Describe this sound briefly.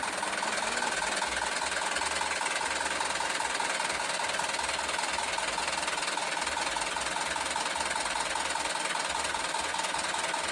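Mitsubishi light truck's diesel engine idling steadily, with a quick, even ticking.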